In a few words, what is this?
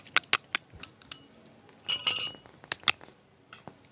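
glass clinking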